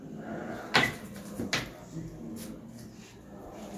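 Two sharp clicks, about a second in and just before the middle, with a few lighter knocks as a swab specimen tube is handled and opened at a counter.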